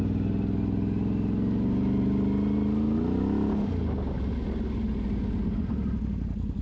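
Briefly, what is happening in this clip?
Can-Am Outlander 850 XMR's Rotax V-twin running flat out in high range on its stock CVT clutching at about 65 mph, with wind rushing over the microphone.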